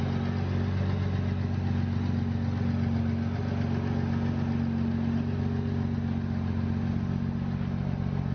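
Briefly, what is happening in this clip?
1966 Series 1 Jaguar E-Type roadster's 4.2-litre straight-six engine idling steadily.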